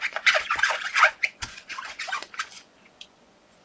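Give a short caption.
Short scratchy rubbing strokes from hands working stamps and paper on a stamping platform.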